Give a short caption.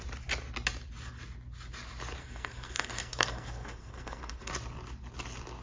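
A thin glassine envelope crinkles and rustles in the hands, with scattered short papery crackles, as a stiff card is worked into it. A low steady hum sits underneath.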